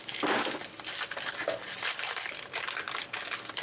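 Foil wrapper of a hockey card pack crinkling and tearing as hands work it open: a run of irregular crackles, the loudest about half a second in.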